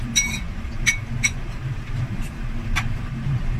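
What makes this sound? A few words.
spoon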